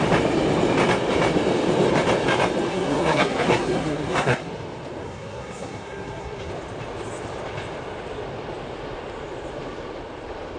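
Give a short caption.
Express passenger train hauled by a Croatian Railways class 1142 electric locomotive approaching and passing at speed.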